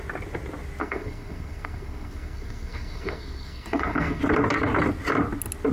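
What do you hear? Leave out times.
Handling noise: scattered light clicks, taps and rustles as the inspection camera's flexible cable and the hard plastic case are handled.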